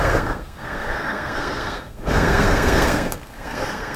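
A person breathing: several breaths with short pauses between them, about one a second.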